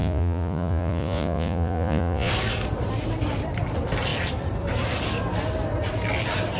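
Knives slicing and scraping through raw yellowfin tuna flesh and skin, in a series of irregular hissing strokes a fraction of a second to half a second long.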